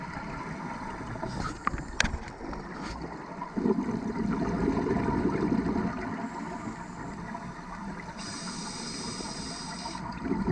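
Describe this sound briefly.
Scuba diver breathing through a regulator underwater.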